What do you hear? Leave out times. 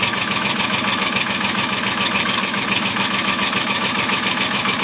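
1986 Star 200 truck's six-cylinder diesel engine idling steadily with a fast, even beat, freshly caught on a cold start at about −10 °C without glow plugs, while it is still cold.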